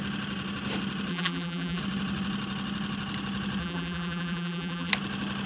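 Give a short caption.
Boat's outboard motor running steadily at slow trolling speed, an even hum, with a few light clicks over it.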